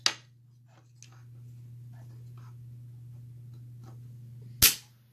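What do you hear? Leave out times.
Sharp wooden clicks and snaps from a small wooden rubber-band model ballista being handled, loaded and shot.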